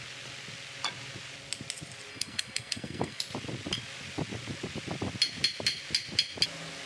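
Hammer striking steel gearbox parts, tapping a splined gear shaft down into a clutch drum: a quick run of about seven sharp, ringing metallic strikes about five and a half seconds in, after several seconds of scattered clinks and knocks of steel parts being handled and seated.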